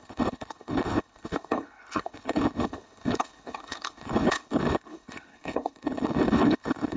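Tableware knocking and clinking as bowls and chopsticks are picked up and set down on a low wooden table during a meal: a string of irregular sharp knocks, some with a short ring, the loudest about one and a half, four and a half and five and a half seconds in.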